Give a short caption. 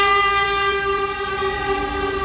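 Truck air horns sounding almost without pause as a convoy of truck tractor units drives past: one steady held note, broken now and then by short stuttering blasts, over the low sound of diesel engines running.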